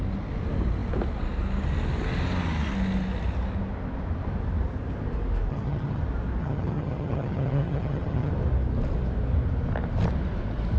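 Road traffic: a steady low rumble of vehicles, with one passing more loudly about one and a half to three and a half seconds in, and a few sharp clicks near the end.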